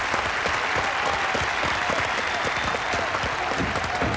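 Steady applause: many pairs of hands clapping together at an even level.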